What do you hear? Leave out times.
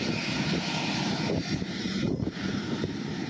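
Airbus A320's IAE V2500 turbofan engines running at low taxi power as the airliner taxis.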